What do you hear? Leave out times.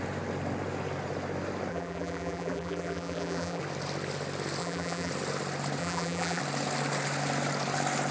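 Motor of an open canal tour boat running steadily, with water rushing and splashing along the hull.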